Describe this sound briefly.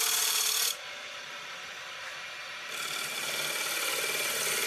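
Turning tool cutting a spinning wooden bowl on a wood lathe: a steady hiss of shavings peeling off the wood.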